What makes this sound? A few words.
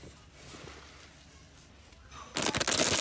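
plastic bag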